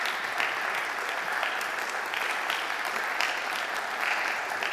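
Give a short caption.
Audience applauding.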